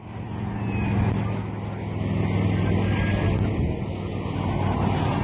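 Highway traffic passing: cars' engine and tyre noise. A faint siren begins to wail near the end.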